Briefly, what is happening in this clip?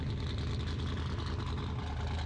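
Loud exhaust of a 1967 Ford Mustang Fastback idling, with a few throttle blips as it moves off.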